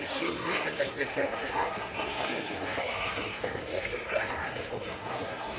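Indistinct chatter of several people talking, with the words unclear.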